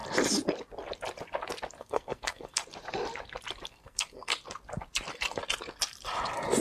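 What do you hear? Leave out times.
Close-miked wet eating.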